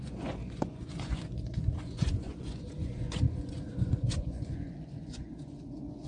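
Thin dry flatbread being torn and crumbled by hand: irregular crackles, rustles and small clicks.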